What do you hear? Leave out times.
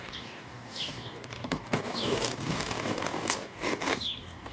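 A cardboard shipping box being cut open and unpacked: rustling and scraping of cardboard and packing, with a few sharp cracks as the tape and flaps give way.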